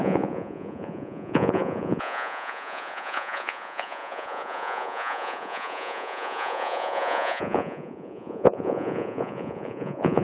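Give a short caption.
Skateboard wheels rolling on asphalt and concrete, with sharp clacks of the board popping and landing.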